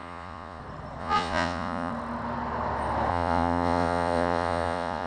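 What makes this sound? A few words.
truck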